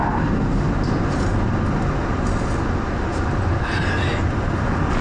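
A steady low rumble with a few faint taps.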